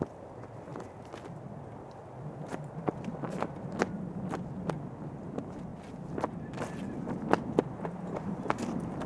Patmos, Vagia, Griechenland - Fahne im Wind
Patmos, Greece